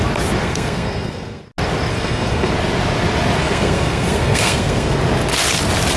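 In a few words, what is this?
branches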